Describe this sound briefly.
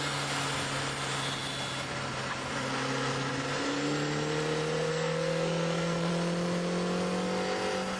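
Sport motorcycle's four-cylinder engine heard from the rider's seat on track with wind rushing past.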